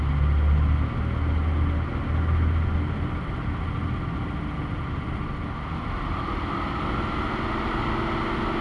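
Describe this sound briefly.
Motor vehicle engine and traffic noise.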